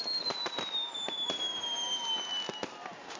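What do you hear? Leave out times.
New Year's Eve fireworks and firecrackers going off across a city: a steady run of sharp bangs and cracks.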